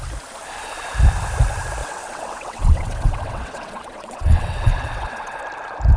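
Deep double thumps like a slow heartbeat, one pair about every second and a half, over a bed of bubbling, gurgling underwater water noise.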